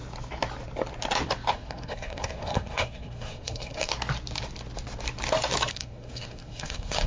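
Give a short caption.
A Donruss Optic baseball card box and its foil card packs being torn open by hand: scattered tearing and crinkling of the wrapper.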